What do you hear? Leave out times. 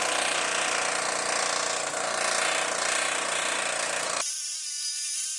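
Air chisel hammering through the thin sheet-metal bottom of a rusty frame rail with a continuous rattling buzz.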